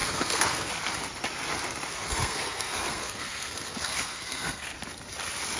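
Footsteps through grass and weeds, coming as irregular strokes every half second or so, over wind rumbling on the microphone.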